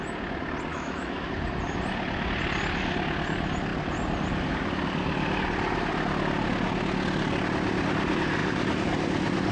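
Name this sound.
diesel locomotive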